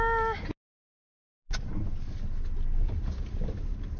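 A single steady pitched note with a brief rising start, held for under a second and cut off sharply into about a second of dead silence. The car's low engine and road noise in the cabin then comes back with a click.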